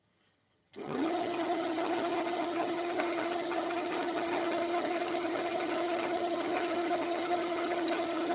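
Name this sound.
lathe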